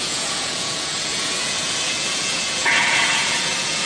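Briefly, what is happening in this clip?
Steady rushing noise of running industrial machinery with faint high whines.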